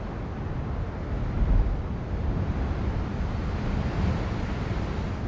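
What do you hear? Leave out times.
Wind buffeting the microphone over ocean surf washing onto a rock platform.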